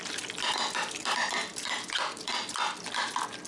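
Metal spoons tossing chunky guacamole in a glass bowl, clinking and scraping against the glass in a quick, irregular run of clicks, about three or four a second.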